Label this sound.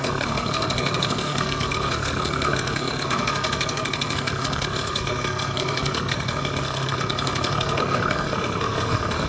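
boat engine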